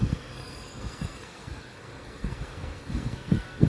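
Irregular soft, low thuds and knocks as a wooden spatula works a heap of sugar into chunks of mango pickle in a cooking pot.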